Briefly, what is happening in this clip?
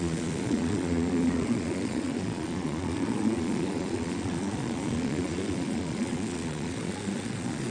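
Steady road traffic rumble.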